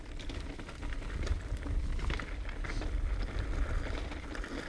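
Mountain bike ridden over a rough trail: constant clattering of tyres, chain and frame over the ground, with wind buffeting the microphone.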